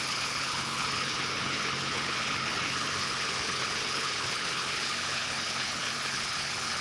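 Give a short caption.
Riding lawn mower's engine running steadily.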